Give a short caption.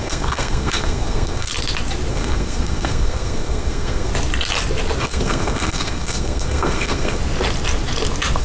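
A person chewing fish and rice with the mouth close to the microphone: many irregular wet clicks and smacks of the lips and mouth, over a steady low hum.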